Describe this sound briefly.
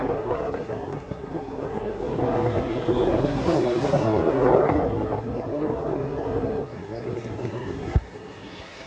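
Road and wind noise heard from inside a moving vehicle on the highway, with wind buffeting the microphone.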